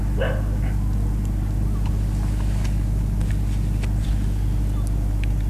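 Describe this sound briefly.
Steady low engine-like hum with wind rumble on the microphone, and a few faint clicks.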